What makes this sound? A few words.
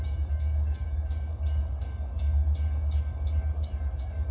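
freight train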